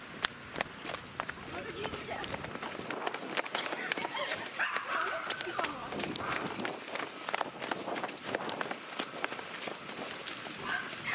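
Rapid footsteps on a concrete sidewalk as several people hurry along, with indistinct talking now and then.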